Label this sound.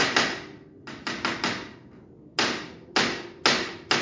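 hammer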